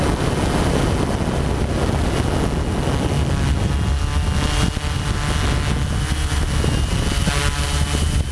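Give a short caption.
A multicopter drone's motors and propellers humming steadily, heard through the onboard camera's microphone.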